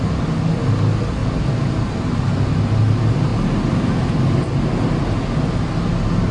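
Steady background rumble and hiss with no distinct events.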